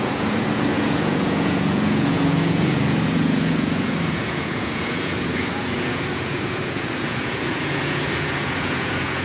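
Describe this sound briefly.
Steady bubbling and water noise from a home aquarium's air line and filter, with a person's voice underneath at times.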